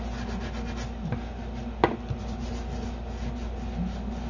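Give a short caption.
Fingertip rubbing chalk pastel into paper, a soft repeated dry rubbing.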